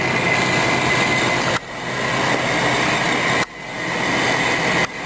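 Fedders 6,000 BTU window air conditioner running: its fan blowing and its compressor running, with a steady high tone from the fan motor, which still howls a little after being oiled. Three times the sound drops off abruptly and swells back over about a second.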